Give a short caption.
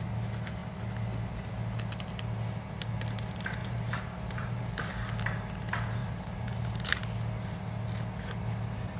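Scissors cutting through a dry, brittle leaf: short, irregular snips as the blades close.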